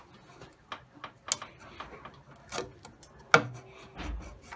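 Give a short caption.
Steel bench chisel paring pine by hand: the edge scrapes through the wood, with sharp clicks and snaps as curls come away.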